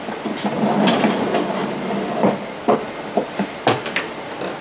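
Plastic slide control of a toy pizza oven being pushed along its track, moving the baking pan inside: a soft scraping for a second or so, then a few separate clicks and taps.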